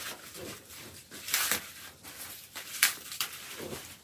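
Rustling and crinkling as bunches of leafy greens and a plastic sack are handled, with three louder crisp rustles about a second and a half apart.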